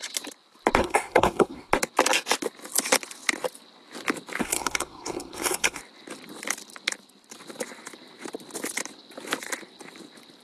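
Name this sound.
taps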